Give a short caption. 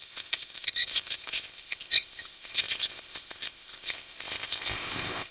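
Quick, irregular scratchy clicks and rubbing.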